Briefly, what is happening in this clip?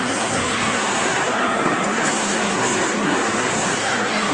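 Ice hockey play in an indoor rink: a steady, loud din of skates on the ice, sticks and the hall, with brief scrapes now and then.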